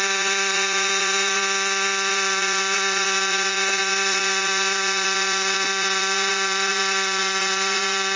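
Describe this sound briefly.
Vaclife VL738 portable tire inflator's compressor running steadily as it inflates a car tire.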